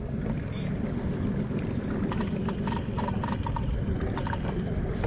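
Small aluminium jon boat moving under motor: a steady low engine drone with water rushing along the hull, and a few light ticks in the middle.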